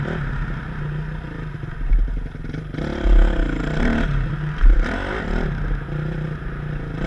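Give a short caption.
A 2007 Yamaha YZ450F four-stroke single-cylinder dirt bike engine revving up and down as it is ridden hard, heard from a helmet-mounted camera. Sharp clattering knocks at irregular moments come from the bike hitting rough ground.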